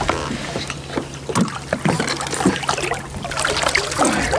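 Water splashing against the side of a small boat as a big skate is let go and the jig is lifted out, with scattered clicks and knocks from handling the line and tackle. One sharp click comes about one and a half seconds in.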